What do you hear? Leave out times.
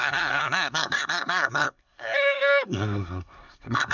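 Goose honking: loud, rapid calls in several bursts.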